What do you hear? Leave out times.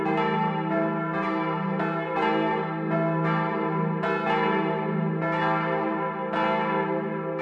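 Church bells cast in 1951 by the Otto foundry of Hemelingen, swung by an electric ringing machine and heard up close inside the belfry.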